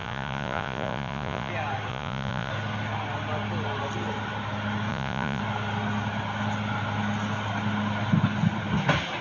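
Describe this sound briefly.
Caterpillar D6R XL bulldozer's diesel engine running under load as it pushes brush and soil with its blade.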